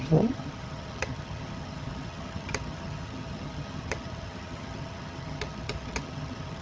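Computer mouse buttons clicking now and then, about seven single clicks spread over several seconds, over a faint steady hum.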